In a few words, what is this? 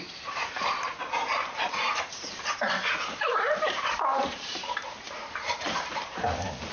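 dog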